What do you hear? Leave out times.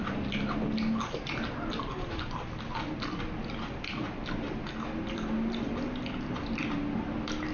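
Close-up eating sounds of a man eating by hand: chewing and wet mouth clicks and smacks from a stream of small, sharp sounds.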